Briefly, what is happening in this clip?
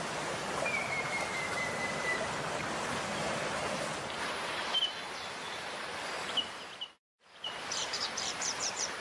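Stream water running steadily, with birds calling over it.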